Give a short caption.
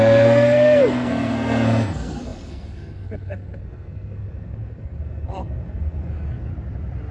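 Old hot-rodded trucks' engines driving past one after another.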